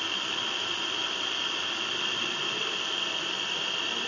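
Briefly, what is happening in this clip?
Pin-on-disc tribometer running, its disc spinning under the loaded test pin: a steady high-pitched whir and hiss.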